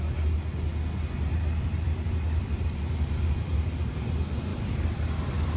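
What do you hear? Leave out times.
Small propeller aircraft's engine and propeller droning steadily in flight, heard from inside the passenger cabin as a deep, even drone.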